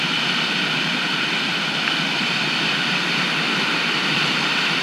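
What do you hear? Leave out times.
Steady rush of whitewater rapids in a concrete whitewater channel, growing gradually louder, with a few light knocks.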